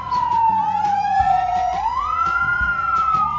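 Several fire engine sirens wailing at once. The loudest rises quickly and falls slowly, starting a new rise about two seconds in, while fainter sirens glide at other pitches underneath it.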